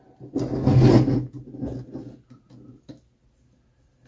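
Light clicks and taps of a hex screwdriver and small screws being handled against an RC buggy chassis as a screw is started, after a louder, short low-pitched sound about half a second in.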